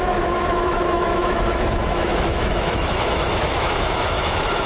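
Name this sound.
freight train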